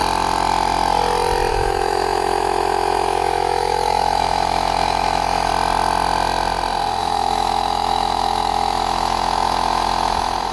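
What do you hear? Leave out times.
Battery-powered handheld, drill-style portable air compressor running steadily under load as it inflates a pickup truck tyre.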